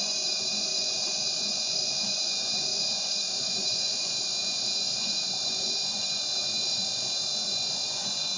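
Stand mixer motor running steadily with a high whine, its spiral dough hook kneading a heavy double batch of bread dough without straining.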